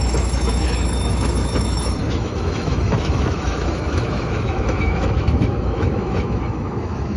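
Gartell Light Railway passenger coaches rolling past over the level crossing, wheels rumbling on the rails. The rumble drops away suddenly near the end as the last coach clears.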